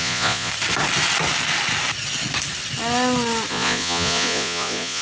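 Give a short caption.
Vegetables sizzling in a hot stainless steel frying pan as they are stirred, a metal utensil clicking and scraping against the pan.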